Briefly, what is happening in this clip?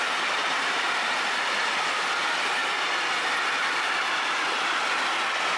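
Intermodal freight train, double-headed by two E189 (Siemens ES64F4) electric locomotives, passing close by: a steady loud rush of wheels and wagons with clickety-clack and a wavering high squeal from the wheels.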